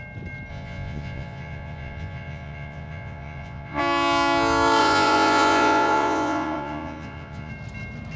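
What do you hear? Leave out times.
Diesel locomotive horn (Cincinnati Eastern GP15-1) sounding the grade-crossing signal as the train pulls over a road crossing: long, long, short, long, under a steady diesel engine rumble.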